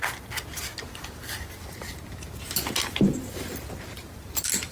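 Small hard clicks and light scraping of plastic and metal parts as an RC brushless motor is worked into an RC crawler's transmission housing: a few sharp clicks at the start and a quick cluster about four and a half seconds in.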